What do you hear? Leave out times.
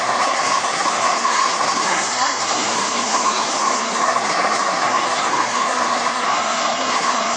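Ride-on live-steam 4-4-2 Atlantic scale locomotive and its riding cars running along the track: a loud, steady running noise with no pauses.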